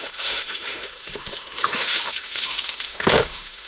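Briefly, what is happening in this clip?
Water running and splashing from a hose into a water container, thinning to a trickle later on.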